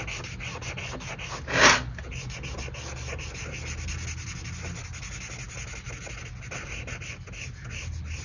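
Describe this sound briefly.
Paper blending stump rubbing graphite into sketchbook paper in small shading strokes, a faint steady scratchy rubbing.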